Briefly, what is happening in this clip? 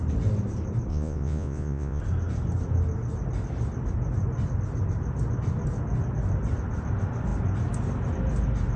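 Steady outdoor background noise: a low rumble under a faint, even, high-pitched chirring.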